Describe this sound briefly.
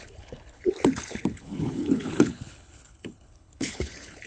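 Water from a garden hose splashing and sloshing in a plastic wading pool, with several sharp knocks mixed in.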